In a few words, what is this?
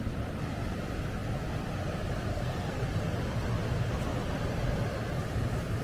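stream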